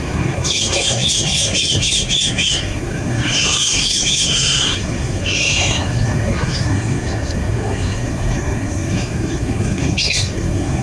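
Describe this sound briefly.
Cockatiel chirping: a quick run of about eight chirps.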